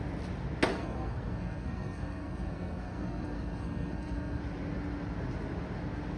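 Urban street ambience: a steady low rumble of traffic, with a single sharp click or knock about half a second in and a faint steady hum in the second half.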